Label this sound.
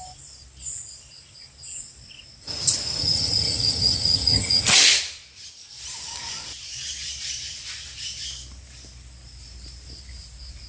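air rifle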